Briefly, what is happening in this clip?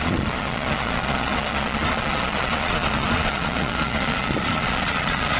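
The Case four-cylinder turbo diesel engine of a 2003 Case 580 Super M backhoe running steadily, its pitch stepping up and down several times as the engine speed changes.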